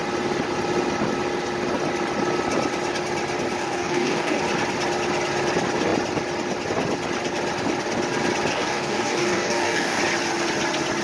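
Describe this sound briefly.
Engine running steadily and driving a circular sawmill, its large saw blade spinning, with a steady multi-tone drone.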